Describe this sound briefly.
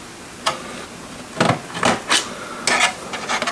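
Small, irregular clicks and taps from a car cassette player's parts being handled and worked loose by hand.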